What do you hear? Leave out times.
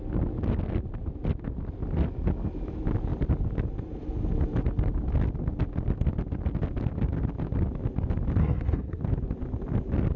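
Wind buffeting the action camera's microphone as a Vespa LXV 150 scooter is ridden along, rising and falling in gusts, with the scooter's single-cylinder engine running steadily underneath.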